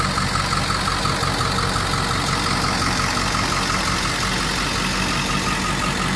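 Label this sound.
diesel engine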